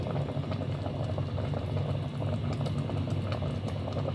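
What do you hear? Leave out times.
Pot of fish stew in tomato broth boiling.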